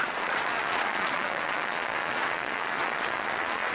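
Audience applauding, the clapping swelling at the start and then holding steady.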